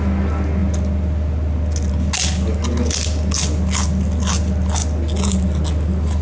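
A person biting into and chewing a crisp fried cracker close to the microphone. One loud crunch about two and a half seconds in, then about half a dozen lighter crunches, roughly two a second.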